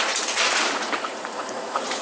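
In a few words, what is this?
plastic bag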